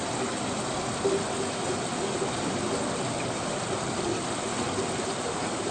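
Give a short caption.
Steady rushing noise of running water, unbroken throughout.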